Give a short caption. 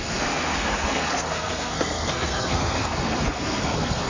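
Steady loud rush of sea waves mixed with wind buffeting the phone's microphone.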